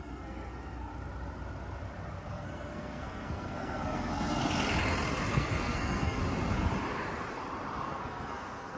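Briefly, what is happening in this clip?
A motor vehicle passing through a road tunnel.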